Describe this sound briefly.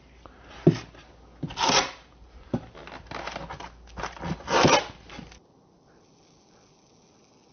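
Strips of blue painter's tape being pulled off the roll and torn, mixed with the scraping and knocking of a styrofoam box being handled and turned over.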